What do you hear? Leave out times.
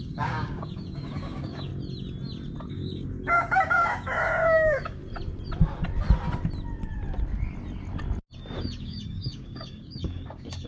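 Chickens.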